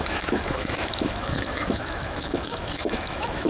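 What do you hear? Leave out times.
Close-miked mouth sounds of a person chewing a mouthful of chicken rice eaten by hand.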